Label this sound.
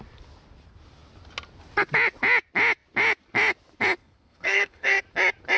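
duck call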